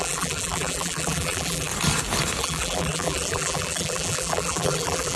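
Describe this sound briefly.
Small wire hand whisk beating egg yolks, sugar and starch into a thick paste in a ceramic bowl: a fast, steady stream of wet scraping and clicking as the wire works the dough-like mix against the bowl.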